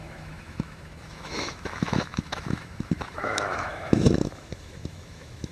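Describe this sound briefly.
Handling of a fleece and backpack: rustling and small knocks.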